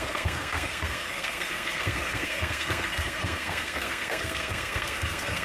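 Bacon sizzling steadily in a stainless steel frying pan over low heat, with scattered small pops. Repeated soft knocks of a knife dicing garlic on a cutting board run through it.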